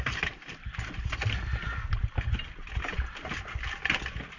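A diver climbing out of the sea up a boat's metal swim ladder: water splashing and running off him, with irregular knocks and clunks of gear against the ladder.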